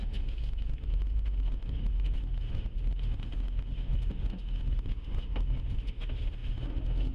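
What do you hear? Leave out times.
Off-road vehicle's engine running at low speed, heard from inside the cab as a steady low rumble while it creeps through deep trail water, with scattered clicks and knocks.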